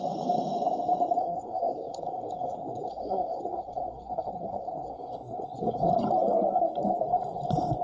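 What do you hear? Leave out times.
Scuba regulator exhaust bubbles gurgling steadily underwater as divers breathe.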